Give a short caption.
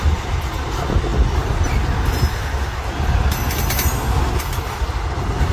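Train running on the rails: a steady low rumble with scattered clicks.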